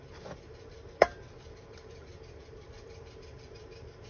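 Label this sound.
tap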